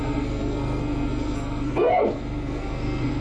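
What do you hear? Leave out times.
Portable water flosser's pump running with a steady hum on its standard setting while it jets water in the mouth, with a few short vocal sounds over it.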